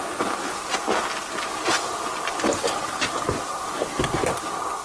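Footsteps and scuffs on a rocky, gravelly floor: a few scattered knocks and crunches, the loudest about two and a half seconds in and a cluster near the end.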